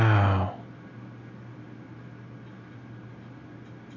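A man's short voiced sigh, well under a second, at the very start, followed by near silence.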